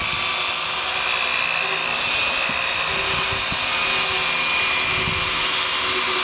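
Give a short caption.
Electric drill spinning a sanding pad against a plastic headlight lens, a steady motor whine that sags in pitch briefly when the pad is pressed.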